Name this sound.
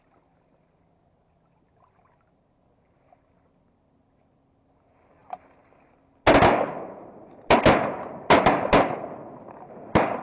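shotgun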